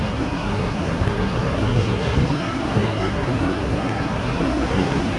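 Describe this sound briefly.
Heavy sea surf breaking and washing over shoreline rocks, with wind buffeting the microphone.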